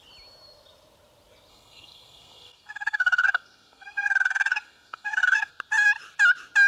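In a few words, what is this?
turkey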